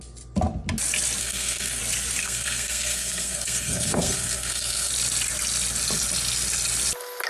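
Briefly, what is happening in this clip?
A kitchen faucet runs into a stainless steel sink while carrots are rinsed.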